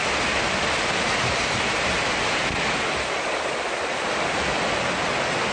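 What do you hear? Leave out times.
Steady rain falling, with rainwater running over muddy ground.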